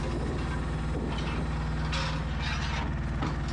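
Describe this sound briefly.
DAF XF 480 truck's straight-six diesel running steadily, powering the hydraulics of its truck-mounted Kennis crane as the crane swings a grab of concrete paving blocks.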